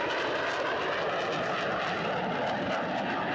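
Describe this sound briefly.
Eurofighter Typhoon's twin EJ200 turbofan engines: loud, continuous jet noise as the fighter manoeuvres close by, its tone sweeping up and down as it passes.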